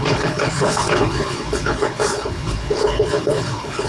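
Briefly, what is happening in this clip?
Marker pen writing on a whiteboard: an irregular run of short, faint scratches and taps as letters are stroked out.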